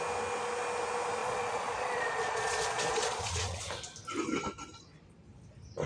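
A 12 V 180 W DC water pump running and pumping water with a steady noisy rush and a faint hum, then winding down and stopping about three and a half to four and a half seconds in as its power is switched off. A short knock follows about five and a half seconds in.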